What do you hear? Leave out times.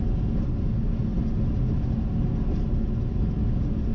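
Steady road noise of a car driving at speed, heard from inside the vehicle: a low, unbroken rumble of tyres and engine with a faint steady hum.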